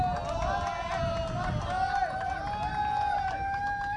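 A person's voice holding one long call on a steady pitch, with a slight break about two seconds in, over short chirping sounds.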